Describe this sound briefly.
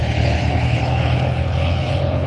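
Several stock car engines running at race speed around an oval track, a steady loud drone whose pitch slowly rises and falls as the cars go through the turns.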